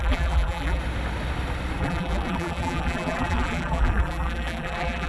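Fire engine's engine running steadily, a constant low rumble.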